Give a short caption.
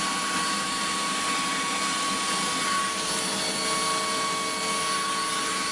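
Mi-2 helicopter's GTD-350 gas-turbine engine running steadily, heard from inside the cockpit: a loud, even turbine noise with a constant high whine.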